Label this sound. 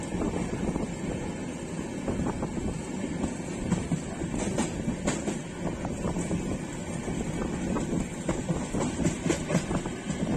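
train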